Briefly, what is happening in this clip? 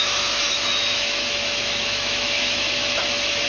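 Table saw with sliding table running steadily, its circular blade spinning with a constant whine over an even drone, while small wood pieces are cut.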